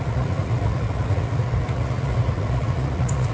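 Steady low background hum, with a few faint light clicks about one and a half seconds in and near the end.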